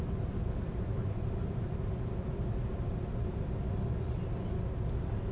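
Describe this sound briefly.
Steady low rumble of an Amtrak California Zephyr passenger car rolling along the rails, heard from inside the car at the rear of the train, with a faint steady hum over it.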